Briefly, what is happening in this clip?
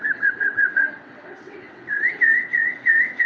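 Cockatiel whistling.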